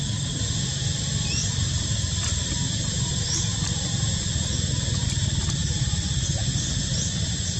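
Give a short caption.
Steady chorus of insects, a constant high drone with a few faint short chirps and ticks over it, above a low background rumble.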